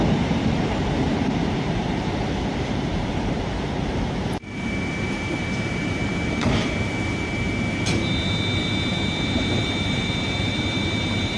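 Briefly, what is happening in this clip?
Steady high whines of small electric motors, as of model trains running on a layout, over the noise of a busy hall.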